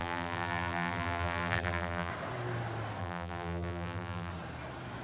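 Distant race car engine rising and falling in revs as the car works through a slalom of cones. A small bird's short, high chirp repeats evenly about twice a second over it.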